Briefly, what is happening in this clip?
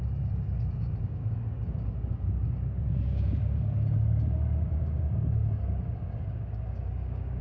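Running noise inside a moving vehicle: a low rumble that grows louder as it picks up speed, with a slowly rising whine.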